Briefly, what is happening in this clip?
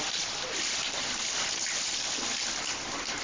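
Baseball trading cards being handled and slid against one another, a steady papery rustle with a few sharper flicks.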